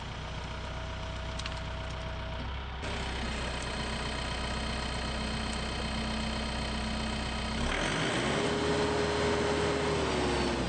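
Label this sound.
tractor engine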